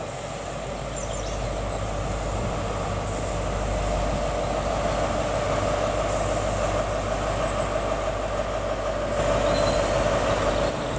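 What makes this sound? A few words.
diesel train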